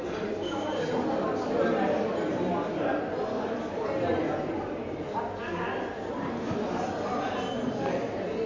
Ville Nouvelle, Tunis, Tunesien - tunis, hotel africa, foyer
Inside the foyer of a hotel. The sound of people entering and leaving the hall, luggage being moved as well as telephones and keys.
international city scapes - social ambiences and topographic field recordings
5 May 2012, 10:00